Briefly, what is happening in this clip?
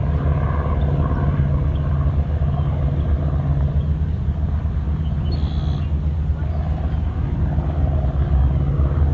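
A steady low mechanical hum, like a motor running, with faint indistinct sounds above it.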